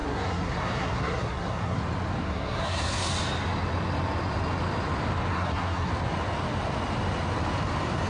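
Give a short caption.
Diesel engines of decorated trucks driving slowly past in a convoy.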